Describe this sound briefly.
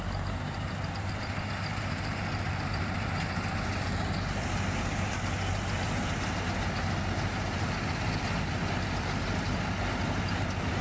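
John Deere 5310 tractor's diesel engine running steadily, driving a tractor-mounted paddy harvester.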